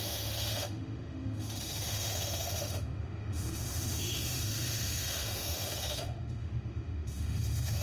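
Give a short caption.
Homemade DC-motor table saw, its small circular blade spinning and cutting into a wooden rod with a steady grinding whine over a low hum.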